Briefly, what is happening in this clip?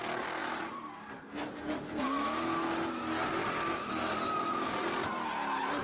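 A car doing donuts.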